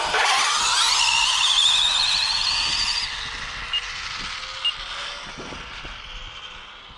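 Arrma Limitless speed-run RC car launching on its brushless motor: the motor and drivetrain whine rises steeply in pitch over about three seconds as it accelerates away, then fades as the car heads off into the distance.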